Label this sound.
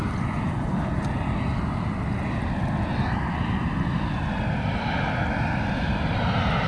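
engine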